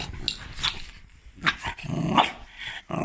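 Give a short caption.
French bulldog growling. Short rough noises come first.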